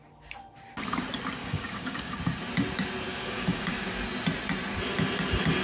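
Running water that starts suddenly about half a second in, with many small drips and splashes.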